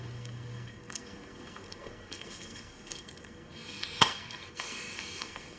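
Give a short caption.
Two people chewing mouthfuls of soft, jelly-like century egg (preserved duck egg), with faint wet mouth clicks.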